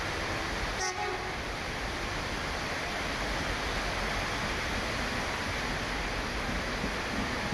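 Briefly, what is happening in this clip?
Steady hiss of fairly heavy rain, with a few brief sharp sounds.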